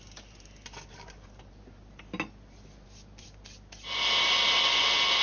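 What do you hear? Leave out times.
Hand tools working metal in irregular rubbing or filing strokes, with a few clicks.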